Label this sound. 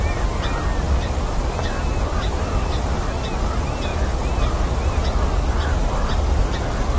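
bird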